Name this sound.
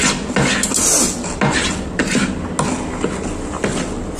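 cutlery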